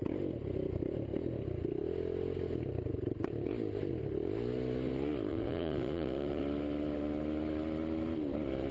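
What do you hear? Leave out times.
Engine of a 2007 Honda TRX450ER sport quad, a single-cylinder four-stroke on its stock exhaust with the baffle removed, revving hard under load.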